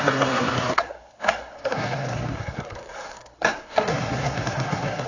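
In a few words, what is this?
moped engine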